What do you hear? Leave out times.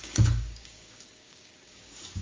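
Thick gunge squelching in a bathtub as a body and a trainer move through it.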